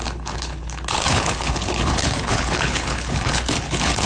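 Packaging crinkling and rustling as it is handled, a dense crackle of small clicks that gets louder about a second in.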